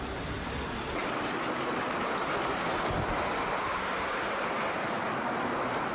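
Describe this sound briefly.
Heavy diesel semi-trucks hauling container trailers driving past close by: engines running with tyre and road noise.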